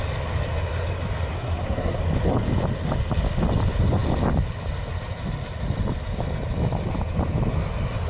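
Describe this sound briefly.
Combine harvester's diesel engine running steadily, a continuous low rumble.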